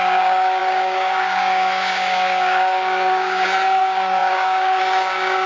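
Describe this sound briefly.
Handheld stick blender running steadily in a plastic bucket of soap batter, a loud even motor whine as it mixes the oils and milks.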